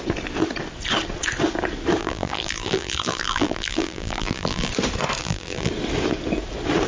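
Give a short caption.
Shaved ice with a matcha topping being bitten and chewed: a dense, irregular run of sharp, crackling crunches as the ice breaks in the mouth.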